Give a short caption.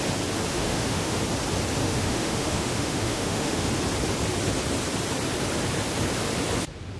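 Shallow mountain stream running over stones: a steady rushing of water.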